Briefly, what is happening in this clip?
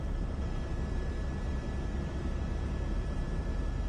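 Helicopter in steady flight: a constant deep drone with several steady whining tones above it.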